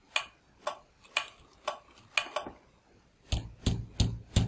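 Light taps of a finger on a tabletop, about two a second, turning harder and a little quicker about three and a half seconds in. They are knocks testing a car alarm shock sensor turned down to low sensitivity, too light to set it off.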